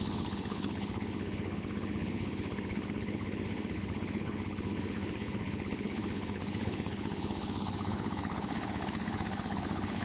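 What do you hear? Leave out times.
Small single-cylinder diesel engine running steadily under load, driving a rice threshing machine as sheaves are fed into its drum.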